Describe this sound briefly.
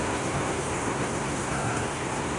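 Heavy rain falling steadily on pavement and roofs, an even hiss with a few sharper drop ticks.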